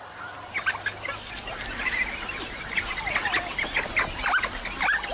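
African wild dogs' high-pitched, bird-like twittering: many short squeaky chirps that glide up and down in pitch, starting about half a second in.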